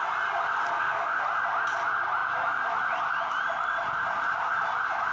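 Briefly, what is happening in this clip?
Emergency vehicle siren sounding a loud, fast, repeating warble without a break.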